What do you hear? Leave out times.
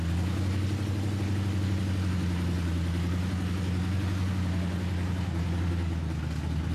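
Mud truck engine idling steadily at close range.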